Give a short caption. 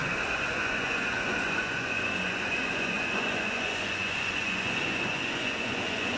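Sole S77 treadmill running: steady belt rumble with the drive motor's whine rising slowly in pitch as the speed climbs.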